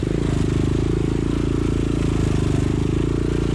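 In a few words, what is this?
ATV engine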